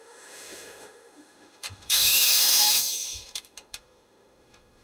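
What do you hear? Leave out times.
Electric miter saw making four crosscuts through a cedar fence picket.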